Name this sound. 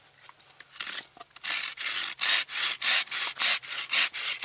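hand saw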